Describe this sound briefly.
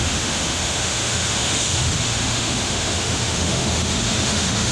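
Heavy rain falling steadily, an even hiss with a low rumble underneath.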